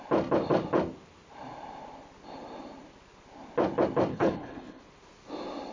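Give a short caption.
Knocking on a door.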